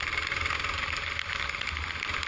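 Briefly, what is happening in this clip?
Tag kart's two-stroke engine running hard at racing speed on a wet track, heard from on board with a steady hiss of water spray and wind mixed in.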